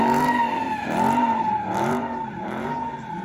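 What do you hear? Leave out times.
Dodge Charger SRT drifting with its rear tires spinning, giving one steady high screech throughout. Beneath it.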